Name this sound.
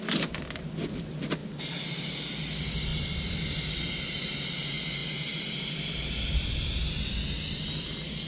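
spray can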